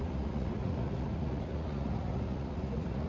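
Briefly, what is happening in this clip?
Old city bus's diesel engine running with a steady low rumble, heard from inside the passenger cabin.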